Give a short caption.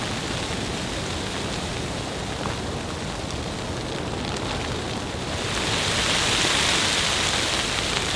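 Fine, dry snow falling on a tarp.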